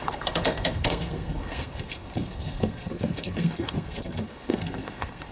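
Brittle plastic fridge vent grille being worked loose from its frame by hand, plastic rubbing on plastic: a string of small sharp clicks and squeaks, the loudest a little past the middle.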